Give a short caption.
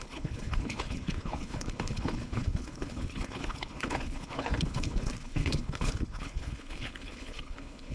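Mountain bike rolling over a rough, rocky trail: a steady run of rattling knocks and clicks over a low rumble of wind on the microphone, easing off briefly a few times.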